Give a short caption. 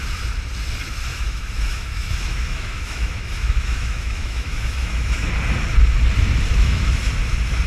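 Wind rushing over the microphone and water hissing under a kiteboard planing across choppy water.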